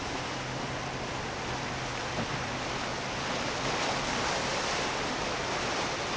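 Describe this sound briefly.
Surf and open-water wash with wind buffeting the microphone: a steady, even rush. Underneath it at times comes a faint low drone from the passing boat's engine.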